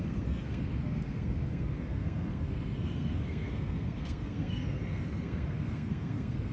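Outdoor city-park ambience: a steady low rumble of distant traffic, with a few short, high bird chirps scattered through it.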